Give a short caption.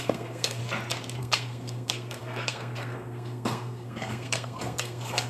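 Scattered light taps, scuffs and rustles as two cats move about a cardboard box on a hardwood floor, over a steady low hum.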